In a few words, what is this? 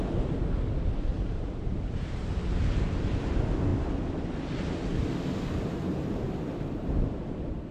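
ocean waves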